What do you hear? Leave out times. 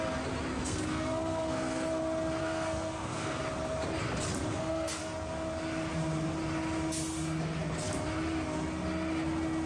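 Concrete mixer trucks running: the diesel engines and drum drives give a steady whine that fades in and out, with scattered clanks and knocks.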